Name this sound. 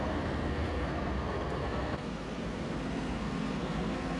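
diesel locomotive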